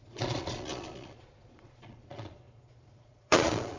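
A cast iron skillet scraped off a wall oven's metal rack, a couple of light knocks, then the oven door shut with a sudden loud bang near the end: a little racket.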